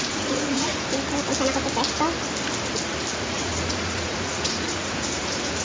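Steady patter of rain, with scattered sharp ticks of drops; a few faint short calls come in the first two seconds.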